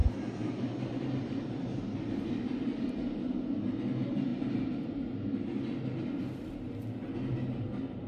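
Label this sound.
rumble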